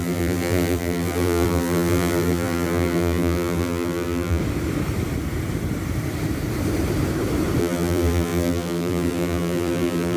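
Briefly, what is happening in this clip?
Steady, loud rumble of wind buffeting the microphone over surf breaking on the beach.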